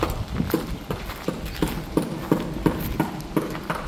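Footsteps walking at a steady pace over loose stony, gravelly ground, about three steps a second.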